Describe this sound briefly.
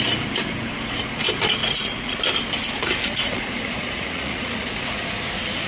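Steady low hum of an idling or passing motor vehicle.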